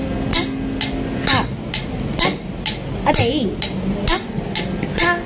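Sharp wooden strikes of a stick on a beating block (thattukazhi) keeping a steady dance beat about twice a second, with short called syllables between some strikes and a voice starting a sung note near the end.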